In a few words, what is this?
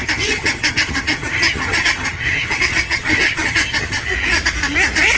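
duck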